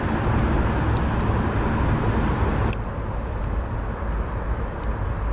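Steady outdoor background rumble and hiss from an on-camera microphone, with the higher part of the hiss dropping away about two and a half seconds in.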